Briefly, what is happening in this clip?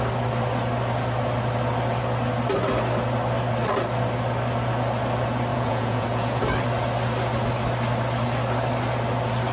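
Steady mechanical hum with an even hiss, like a kitchen fan or appliance motor running, with a dozen or so light knocks and clacks from vegetables and utensils being handled at the sink.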